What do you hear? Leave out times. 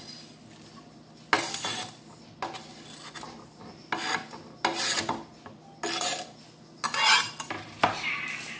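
Cleaver knocking and scraping on a wooden cutting board as chopped cabbage is cut and swept off the board into a bowl.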